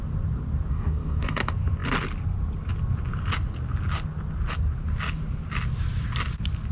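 A person chewing a crunchy mouthful of egg, with sharp crunches about every half second starting about one and a half seconds in.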